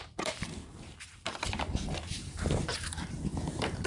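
A couple of sharp clicks from a metal steelbook case being handled, then plastic rustling and crinkling as the case is slid into a clear plastic slipcover.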